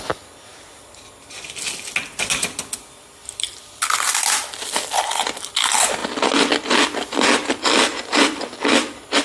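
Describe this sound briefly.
Someone biting into and chewing crisp microwave-dried bread-crust rusks.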